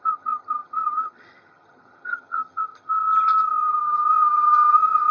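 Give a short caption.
A person whistling to a German Shepherd puppy to catch its attention: quick runs of short chirping notes alternate with long held notes that sag slightly in pitch, all at about the same pitch.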